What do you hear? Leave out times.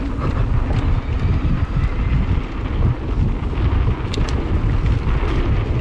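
Wind buffeting the microphone of a camera on a mountain bike moving fast down a dirt trail, over tyre noise and a steady run of short knocks and rattles from the bike.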